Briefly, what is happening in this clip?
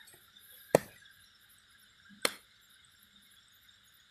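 Steady chorus of crickets and other night insects.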